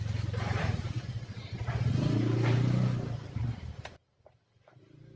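A motor vehicle engine running, swelling in level about two to three seconds in. Just after four seconds the sound cuts off abruptly, and a few faint clicks follow.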